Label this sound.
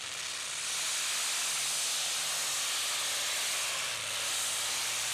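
pulling tractor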